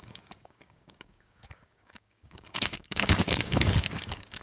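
Handling noise: a few light clicks of wooden toy trains being set down, then from about halfway through a loud, rough rustling and scraping as the recording phone is moved close over fabric.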